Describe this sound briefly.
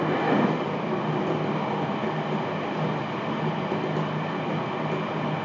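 Inside the car: a renewed JR Kyushu 811 series electric train (motor car KuMoHa 811-7609) running at speed. A steady drone of motor and wheel noise is overlaid with a few rail-joint clacks.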